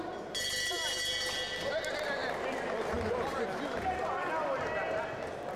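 Boxing arena crowd shouting and calling out, with the ring bell ringing about half a second in to end the round.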